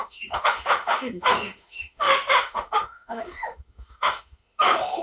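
A hen squawking in short repeated calls as it is held and handled, several a second at first and sparser later.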